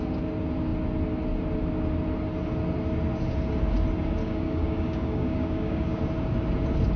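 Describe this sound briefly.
Excavator's diesel engine running steadily as the machine digs soil, heard from the cab, with a constant humming tone over a low rumble and a few faint clicks.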